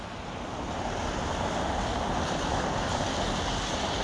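Heavy rain pouring on a city street, a steady hiss with a low rumble of wind on the microphone, growing slightly louder.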